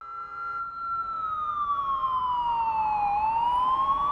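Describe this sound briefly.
A siren wailing after a moment of silence.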